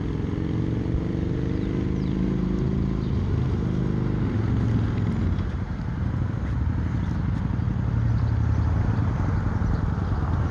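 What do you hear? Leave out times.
Cruiser motorcycle engine approaching and growing steadily louder. Its note rises as it accelerates.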